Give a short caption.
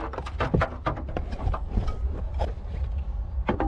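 Clattering knocks and thuds of items being lifted out of a folding pull-along trolley and set into a car boot: a string of short, sharp knocks.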